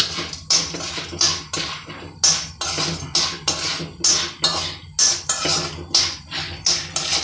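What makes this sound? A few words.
spoon stirring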